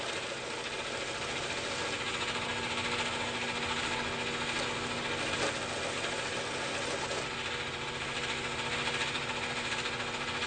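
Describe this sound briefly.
Turning tool cutting a cocobolo pen blank spinning on a wood lathe.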